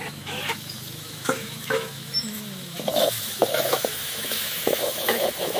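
Quail pieces in masala frying in an aluminium pot, sizzling and crackling as a metal ladle stirs and scrapes them, with the sizzle growing louder from about two and a half seconds in. A couple of metal clinks come before it.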